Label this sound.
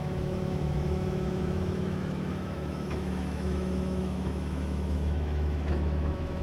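excavator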